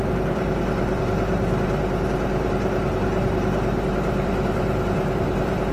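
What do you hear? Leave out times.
Skumix foaming unit running steadily, a constant machine drone with two held tones, as it feeds disinfectant foam to a spray lance. The sound does not change.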